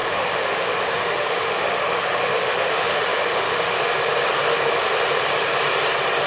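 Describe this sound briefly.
Claas combine harvester running steadily while cutting standing crop, its engine and threshing machinery making a loud, even mechanical noise.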